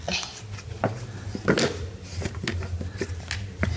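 Jigsaw puzzle pieces being handled in a puzzle tray: a scatter of light taps, clicks and scrapes, the loudest a little under two seconds in.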